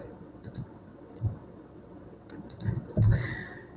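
A few computer mouse clicks, sparse and faint, with one louder click about three seconds in.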